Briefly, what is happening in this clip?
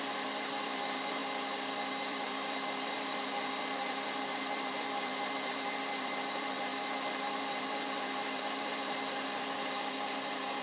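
KitchenAid stand mixer running with its wire whisk beating batter in a glass bowl: a steady motor hum that holds the same pitch throughout.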